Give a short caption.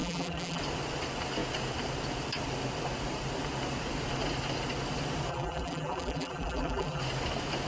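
In-cab sound of a 2005 Chevy Colorado's 3.5-litre DOHC inline five-cylinder engine pulling steadily, with tyre noise on a gravel road and scattered sharp ticks.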